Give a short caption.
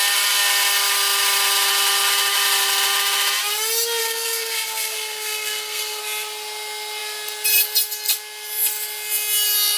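Handheld electric router running and cutting an angled scarf bevel into a wooden plank. Its motor whine sags a little in pitch while the bit is under load.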